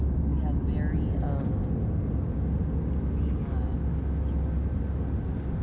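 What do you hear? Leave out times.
Steady cabin drone of a passenger jet in flight: engine and airflow noise, heaviest in the deep rumble, with a faint steady hum above it.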